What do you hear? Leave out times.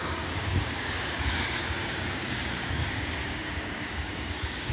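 Heavy rain falling: a steady, even hiss with a low, gusting rumble underneath.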